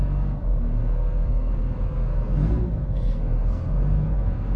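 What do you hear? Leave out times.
Front-end loader's engine running and revving up and down as the bucket of salt is raised and the machine moves, heard from inside the cab, with a few sharp knocks.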